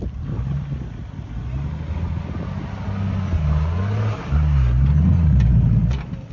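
Diesel engine of a lifted 4x4 on oversized tyres revving hard under load as it climbs a steep dirt bank. The revs build and it is loudest about four and a half to five and a half seconds in, then it eases off sharply near the end.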